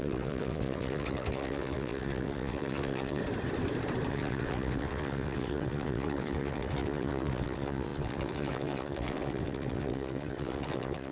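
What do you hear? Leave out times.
Steady road and engine noise heard from inside a moving bus with its side window open.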